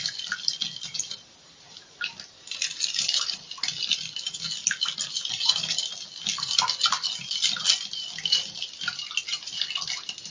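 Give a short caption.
A silicone whisk beating egg, melted butter, sugar and water together in a glass bowl: quiet, rapid liquid splashing and clicking.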